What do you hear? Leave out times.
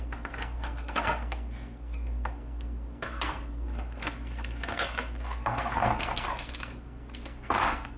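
Clear plastic blister packaging being handled and opened to free a plastic model carrier-deck section: irregular crinkling and rustling with sharp clicks and snaps.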